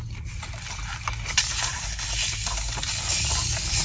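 Steady low hum inside a car cabin, with a few faint scattered clicks and light rustles.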